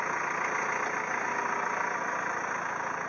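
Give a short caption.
Diesel engine of a Manitou rough-terrain forklift running as the machine moves close by, with a steady whine over it.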